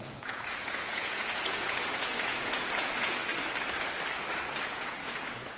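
Audience applauding, many hands clapping at once, the applause dying away near the end.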